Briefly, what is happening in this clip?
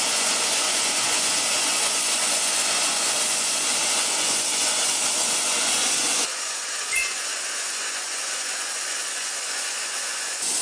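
Weldus CUT 45K-AIR plasma cutter cutting 12 mm steel plate, fed from an external air compressor: a steady loud hiss of the plasma arc and air jet. The hiss drops and comes back abruptly a few times.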